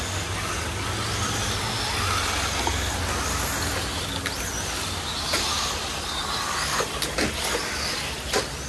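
Electric radio-controlled rally cars driving on a dirt track, their motors whining over a steady low hum, with a few sharp clicks about three and a half, five and a half, seven and eight and a half seconds in.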